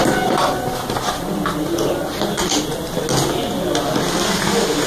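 Cardboard laptop box being opened by hand: a few sharp taps and knocks of the cardboard, one at the start and two more around the middle, with scraping and rustling as the lid is lifted and the packing tray slid out.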